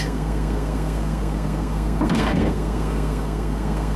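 Keyboard parts being handled on a desk: a light click at the start, then two quick knocks a little over two seconds in. A steady low hum runs underneath.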